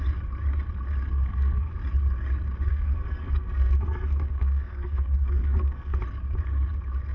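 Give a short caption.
Wind buffeting the microphone of a handlebar-mounted camera, with tyre and frame rattle as a bike rolls over rough dry dirt.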